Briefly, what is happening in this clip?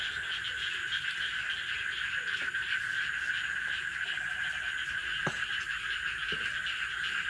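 Dense, steady chorus of frogs calling, a continuous pulsing trill in two pitch bands.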